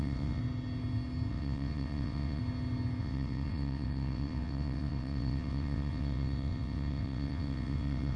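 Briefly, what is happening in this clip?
Cabin noise inside a Mil Mi-17 helicopter in flight: the steady, loud drone of its twin turboshaft engines, rotor and gearbox. A strong constant hum sits over a heavy rumble, with several fainter steady whining tones above.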